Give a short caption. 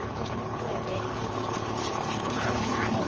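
Crowd chatter, several people talking at once in the background, over a steady low mechanical hum.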